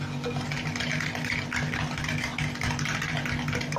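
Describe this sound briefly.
A fork clicking and scraping against the side of a bowl as melted butter, sugar and eggs are beaten together until smooth: a quick, irregular run of small ticks over a low steady hum.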